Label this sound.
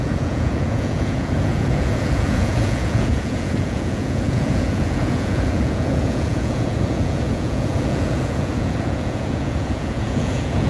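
ocean surf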